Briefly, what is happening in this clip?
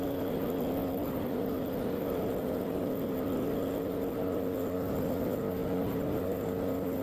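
Leaf blower running steadily at a constant pitch, blowing wet grass clippings off a path.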